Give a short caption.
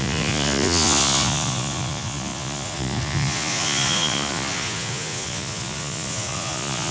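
Street traffic heard from a moving becak: motor scooters and cars passing, over a steady rumble of road noise.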